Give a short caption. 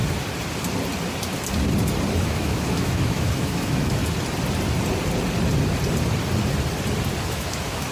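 Heavy rain falling steadily.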